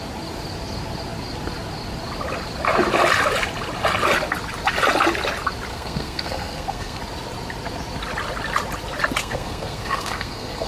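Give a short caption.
Shallow stream water trickling and sloshing around the legs of someone wading knee-deep.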